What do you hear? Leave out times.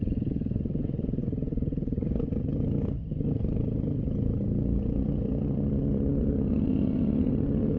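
Motocross bike engine running at an easy, fairly steady pace, with small rises and dips in revs, recorded close from on the bike.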